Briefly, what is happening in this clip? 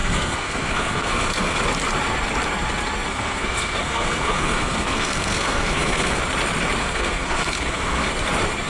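Engine and road noise inside a moving minibus cabin as it drives through city traffic, with indistinct voices and occasional knocks.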